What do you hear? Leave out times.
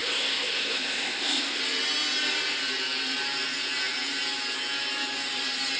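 Automatic chain link fence machine running: its electric motor and drive give a steady whine with several tones.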